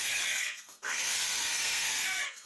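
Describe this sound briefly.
Female domestic cat's copulatory scream as mating ends.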